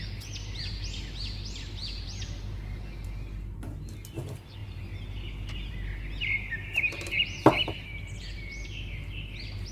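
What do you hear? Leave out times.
Small birds chirping in quick repeated trills, in clusters, over a steady low hum.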